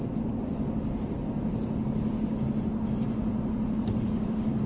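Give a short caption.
Steady drone of a car driving at freeway speed, heard from inside the cabin: engine and tyre noise.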